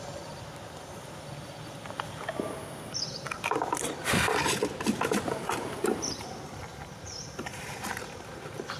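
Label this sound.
cardboard box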